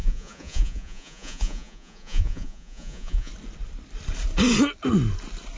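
A rabbit-hunting hound giving two short bays about four and a half seconds in, the second sliding down in pitch, over low thumping and rustling.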